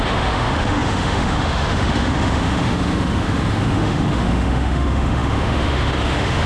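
Steady road traffic noise: engines and tyres of cars and motorcycles, with a heavy low rumble.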